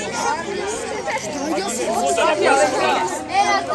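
Several overlapping voices of football players and coaches calling out on the pitch, indistinct and running over each other.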